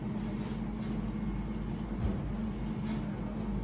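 Steady low mechanical hum over a low rumble, with one soft knock a little over two seconds in.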